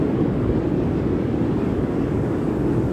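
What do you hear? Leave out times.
Steady low rumble of wind on the microphone and surf.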